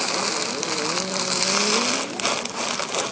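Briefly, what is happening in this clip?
Fingertips rubbing and scratching a sheet of crumpled tissue paper: faint, continuous crinkling.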